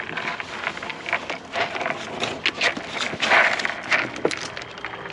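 Raccoons scrabbling and rustling, with claws scraping and knocking on a hanging cardboard tube as one climbs through it: a run of irregular scratches and light knocks, loudest about three seconds in.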